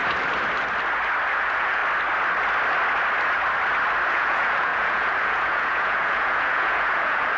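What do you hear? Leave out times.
A large audience applauding steadily, a dense, even clapping that neither swells nor dies away.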